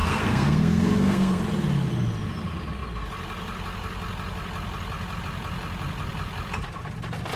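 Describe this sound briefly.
1994 Ford F-350's 7.3 PowerStroke V8 turbo diesel running with its muffler and tailpipe removed, exhausting through only the catalytic converter and about two feet of pipe.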